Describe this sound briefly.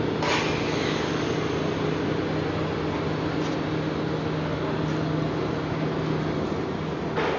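Steady low mechanical hum.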